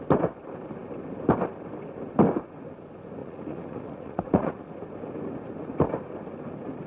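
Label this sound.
gunshots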